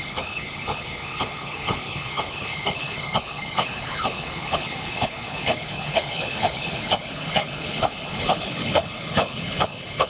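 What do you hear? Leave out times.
A 15-inch-gauge Romney, Hythe and Dymchurch Railway steam locomotive passes over a level crossing with its train, hissing steam.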